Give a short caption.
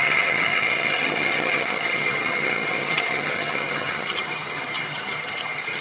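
Model railway train running on the track: the small electric motor's whine and the wheels clicking and rumbling over the rail joints as a rake of model tank wagons rolls past.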